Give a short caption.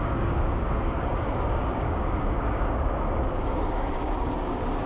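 Dualtron X Limited electric scooter riding at speed on asphalt: steady wind rush and buffeting on the microphone with tyre roar, and a thin steady whine from its hub motors.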